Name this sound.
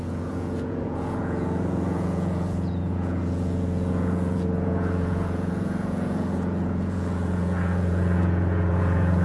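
motor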